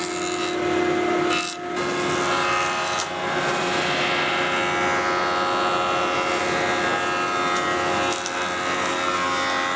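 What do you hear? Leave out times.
Woodworking power saws running and cutting through timber, one machine after another. The pitch and hum change suddenly several times, as the sound passes from one machine to the next.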